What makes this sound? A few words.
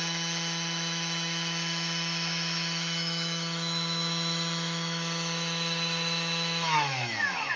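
food processor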